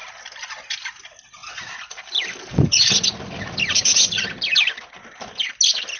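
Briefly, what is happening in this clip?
A flock of budgerigars chattering and chirping, in loud bursts with short lulls between them.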